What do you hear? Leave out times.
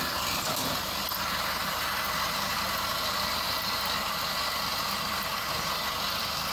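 Tracked combine harvester's engine running steadily as the machine crawls down ramps onto a barge.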